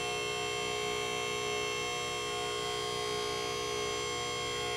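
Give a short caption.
MaxJax two-post car lift's electric hydraulic power unit running with a steady hum as it raises a car.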